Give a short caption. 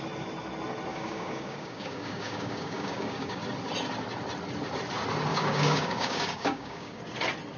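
Electric three-roll plate bending machine running, its rolls turning a steel sheet into a cylinder.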